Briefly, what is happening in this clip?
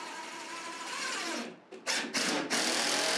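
Power drill driving screws at an angle through an old window's frame into the wall framing, toe-screwing it in place.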